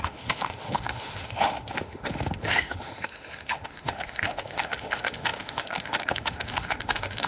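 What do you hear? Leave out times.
Staffordshire bull terrier puppy gnawing a raw pork trotter: a steady, uneven run of wet crunches, clicks and smacks as it chews.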